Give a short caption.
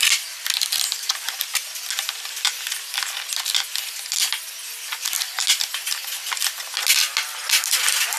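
Small steel ball bearings, washers and a bolt clinking and tapping against each other and the workbench as they are handled.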